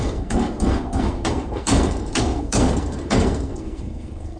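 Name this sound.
hammering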